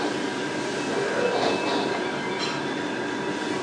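Steady mechanical drone of a small restaurant's background, a constant hum with a few faint distant voices and clinks in the middle.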